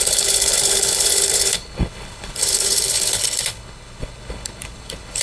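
Paillard Bolex cine camera's spring-wound clockwork motor running with a steady whir that stops with a sharp click near one and a half seconds in. A second short run stops with a click about three seconds in, followed by a few light clicks and ticks of the release and controls.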